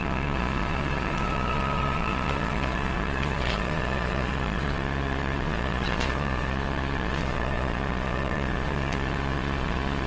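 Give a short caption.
Kubota compact tractor's diesel engine running steadily at a constant speed, with a few faint clicks over it.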